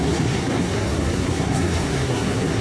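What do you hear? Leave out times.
Intermodal freight train wagons carrying road semi-trailers rolling past at speed: a steady rumble of wheels on rail, with occasional clicks from the wheels.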